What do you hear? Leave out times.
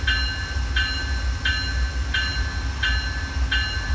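A train rolls past with a deep, steady rumble.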